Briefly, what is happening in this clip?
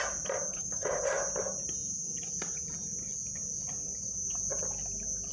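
A steady, high cricket trill, with scattered clicks and knocks from a pitbull puppy chewing raw meat and bone at its steel food bowl.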